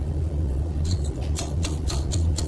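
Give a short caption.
A hand whisk stirring a thin liquid mixture in a bowl, in quick rhythmic strokes that start as light clicks, become a fast, dense swishing.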